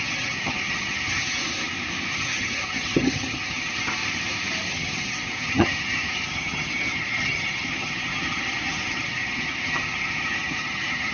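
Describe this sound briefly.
Large vertical bandsaw running, its blade hissing steadily through wooden planks, the noise swelling and easing as each piece is pushed through. A few sharp knocks of wood being handled.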